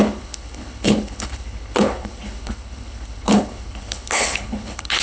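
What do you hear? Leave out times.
Thick, glossy slime being folded and squeezed between the thumbs, popping trapped air bubbles.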